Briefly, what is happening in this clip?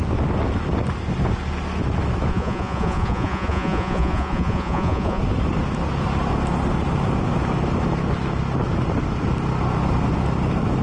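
Yamaha sports motorcycle running at a steady cruising speed on a wet road, its low engine note under heavy wind noise on the microphone.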